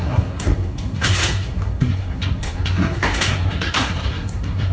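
Scattered rustling and light clattering of things being handled and moved about.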